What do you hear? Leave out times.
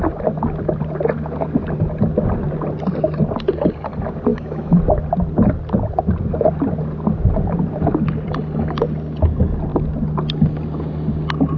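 Double-bladed paddle strokes splashing and water slapping against the plastic hull of a sit-on-top kayak, picked up close from the bow, with a steady low hum underneath.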